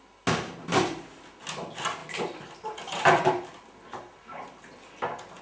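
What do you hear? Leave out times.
Rummaging.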